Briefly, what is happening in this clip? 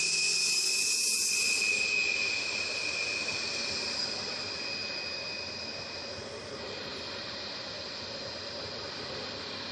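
A Stadler FLIRT ED160 electric multiple unit running along the station platform. Its wheels and running gear rumble.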